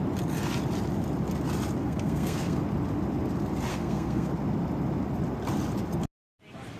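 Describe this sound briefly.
Airliner cabin noise in flight: a steady low rush of engines and airflow, with scattered light clinks from the drink cart's bottles and drawers.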